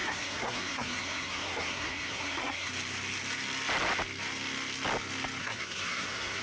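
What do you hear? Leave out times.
Bugnot BVE 55 branch chipper, its diesel engine running steadily under load, as conifer branches are drawn in by the feed roller and chipped with repeated sharp cracks of snapping wood.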